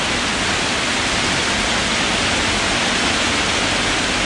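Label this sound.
wind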